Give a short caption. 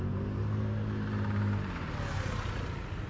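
City street traffic: cars driving past one after another, a steady rush of engines and tyres.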